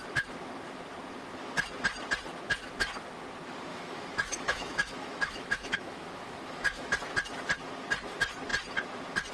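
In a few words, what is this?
anvil hammering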